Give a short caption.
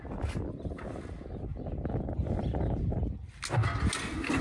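Steel cattle squeeze chute clanking and rattling as a cow shifts inside it.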